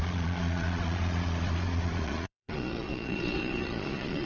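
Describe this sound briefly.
Steady low rumble with a droning hum, like engine noise.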